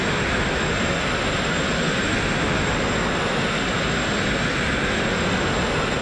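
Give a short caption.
Sandblasting a boat hull: a steady, unbroken hiss of abrasive blasting from the nozzle, driven by an air compressor.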